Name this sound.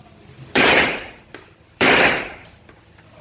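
pistol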